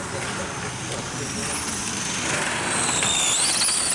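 High-pitched whine of a radio-controlled model race car driving the track, rising in pitch and getting louder in the second half as it speeds up and comes closer.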